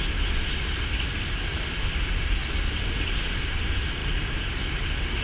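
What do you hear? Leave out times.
Wind buffeting the microphone outdoors: a steady, uneven low rumble, with a constant high hiss behind it.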